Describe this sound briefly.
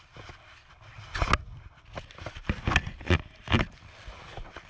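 Small plastic snow shovel digging and scraping into snow, picked up close by a body-worn camera, under a low rumble.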